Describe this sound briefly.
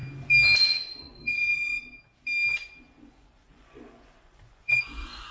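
Neptun Smart leak-protection control module sounding its leak alarm.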